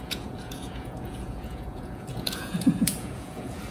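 Boiled king crab leg shell being cracked and pulled apart by hand: faint scattered clicks and crackles of the shell, with a sharp snap about three seconds in. A short vocal sound from the person comes just before the snap.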